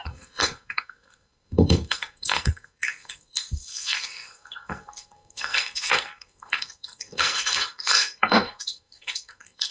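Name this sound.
kitten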